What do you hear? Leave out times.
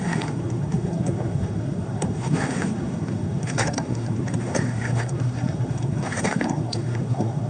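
Scattered metallic clinks and taps of hand tools on the steel hardware of a Land Pride rotary cutter, as a cotter pin and nut are worked loose, with a few sharp, loud strikes. A steady low hum runs underneath.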